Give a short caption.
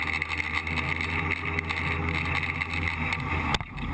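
Tricopter's electric motors and propellers running with a steady whine, heard from the onboard camera.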